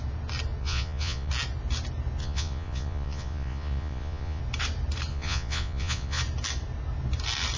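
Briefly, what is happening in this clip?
Small precision screwdriver turning screws out of a laptop's metal heatsink-and-fan assembly: runs of quick clicks and short scrapes, several clusters of them, over a steady low hum.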